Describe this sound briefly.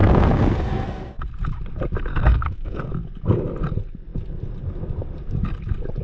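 Wind rushing over the microphone at sea.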